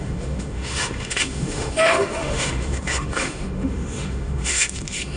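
Hands handling an insulated copper refrigerant pipe and hand-threading its brass flare nut onto the outdoor unit's suction service valve: a series of short rustles and scrapes, the loudest about one and a half seconds in.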